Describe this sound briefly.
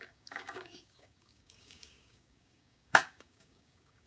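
Plastic toy van and figure clicking and knocking as they are handled.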